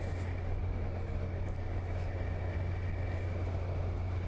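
Kawasaki Z900's inline-four engine running steadily at cruise while the motorcycle rides along the road, with wind noise rushing over the microphone.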